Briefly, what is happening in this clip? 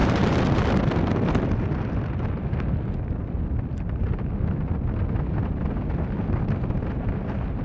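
Wind buffeting the microphone.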